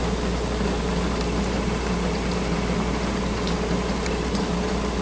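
Steady low hum and hiss with faint, scattered light ticks.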